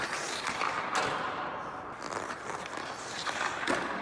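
Ice hockey skates scraping and carving on rink ice, with sharp clacks of a stick striking a puck several times, including a shot about three and a half seconds in.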